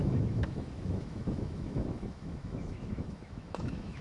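Wind buffeting the microphone as a steady low rumble. Near the end comes a single sharp crack of a cricket bat striking the ball.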